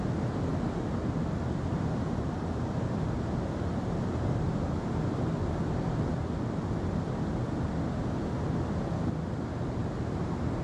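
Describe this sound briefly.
Steady, loud rush of flowing river water.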